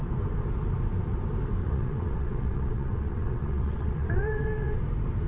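Steady tyre and wind noise inside a Tesla electric car's cabin cruising at highway speed, an even low rumble. About four seconds in, a short pitched tone rises and then holds for about half a second.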